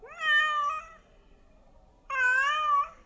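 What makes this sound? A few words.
cat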